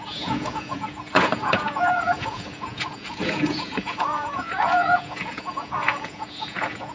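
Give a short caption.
Chickens clucking repeatedly in short calls throughout.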